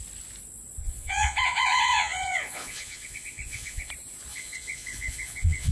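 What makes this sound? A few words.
rooster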